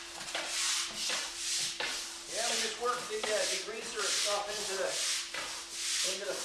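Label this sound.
broom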